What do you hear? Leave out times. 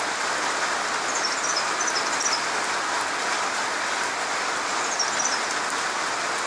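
Steady rain pattering on a garage roof, an even hiss of many drops. A few faint, short high chirps come through now and then.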